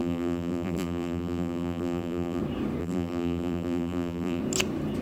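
Steady low background hum with a few small sharp clicks, the sharpest near the end.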